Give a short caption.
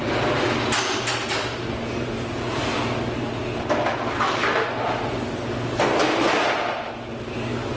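Work noise in a meat-cutting room.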